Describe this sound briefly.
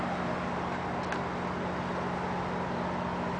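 Diesel locomotive idling with a steady hum as an Amtrak Pacific Surfliner passenger train pulls into the station.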